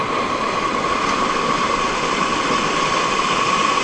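Stream water rushing over rocks close by: a steady, even rush, with a thin steady tone running along above it.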